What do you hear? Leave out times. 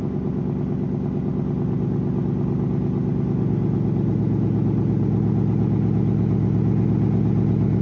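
Ford Mustang with an aftermarket exhaust idling steadily.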